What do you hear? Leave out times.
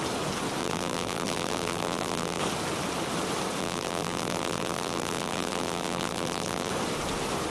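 Heavy rain falling steadily, a dense even patter of drops.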